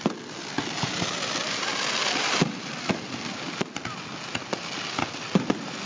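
Aerial firework shells bursting in a display: about a dozen sharp bangs at irregular intervals over a continuous hissing crackle that swells a couple of seconds in.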